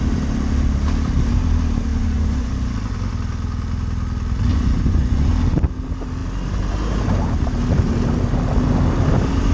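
BMW GS adventure motorcycle's engine running steadily at a moderate road speed, with a low rumble and wind and road noise over the microphone. The sound drops briefly about five and a half seconds in, then picks up again.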